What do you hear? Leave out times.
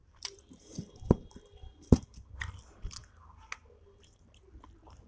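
Close-miked chewing of soft steamed momos dipped in tomato chutney: wet mouth clicks and smacks with repeated soft chews.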